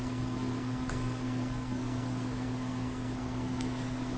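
Steady low electrical hum and hiss of a recording setup's background noise, with a few faint clicks.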